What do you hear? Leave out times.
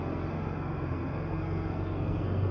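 Truck's diesel engine running steadily with a low hum.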